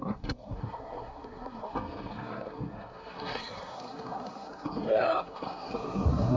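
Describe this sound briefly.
Shorebreak water sloshing and splashing against a GoPro held at the waterline.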